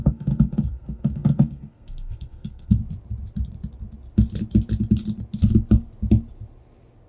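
Fingertips tapping rapidly on a sheet of paper over a tabletop, in quick flurries that sound like typing, with a lighter, sparser patch in the middle. The tapping stops about six and a half seconds in.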